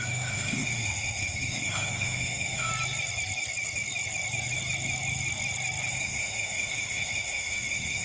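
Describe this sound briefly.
Steady chorus of night insects, a fine rapid trilling at several high pitches.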